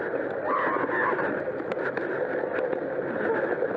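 Steady rolling noise of a Super73 S2 e-bike's fat tyres over pavers and wooden boardwalk, mixed with wind on the microphone. The bike is being pedalled with its motor switched off, so there is no motor whine.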